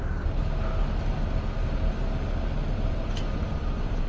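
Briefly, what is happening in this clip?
Road traffic noise.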